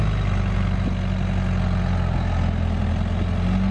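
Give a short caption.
Diesel engine of a small Komatsu crawler bulldozer running hard as it works dirt.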